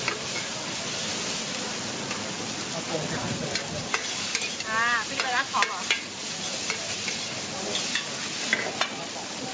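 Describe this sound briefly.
Pad thai noodles and bean sprouts sizzling on a large flat griddle pan while a metal ladle and spatula stir and toss them, clacking and scraping against the pan.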